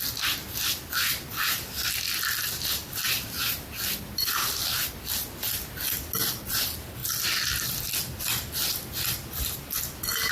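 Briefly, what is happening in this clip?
Metal fork working mashed pumpkin and sugar in a glass bowl.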